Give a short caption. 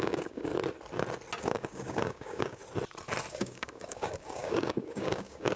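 Chunks of frost-coated ice being bitten and chewed close to a clip-on microphone.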